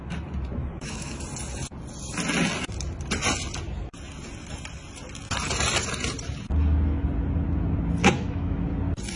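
A run of short rustling, crinkling bursts from handling food and foil, several in a row a second or two apart, with a single sharp click near the end.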